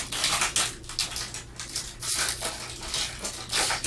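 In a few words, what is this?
foil wrapper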